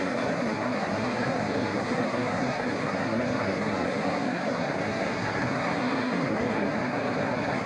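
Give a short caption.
SR.N4 cross-Channel hovercraft running on its air cushion: a steady, loud rush of noise from its pylon-mounted propellers and lift air, unchanging throughout.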